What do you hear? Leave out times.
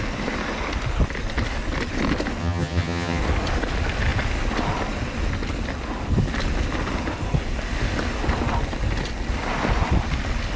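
Wind buffeting the action camera's microphone as a mountain bike rolls fast down a dirt singletrack, with a steady low rumble from the tyres and frequent short knocks and rattles as the bike hits bumps.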